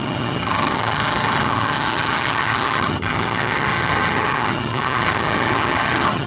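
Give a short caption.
Motor-driven sanding disc grinding a curly birch pipe bowl.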